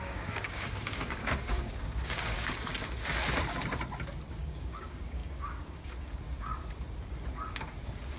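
Straw rustling and brushing for the first few seconds, then a hen's soft, short clucks, about four of them spaced over the last few seconds.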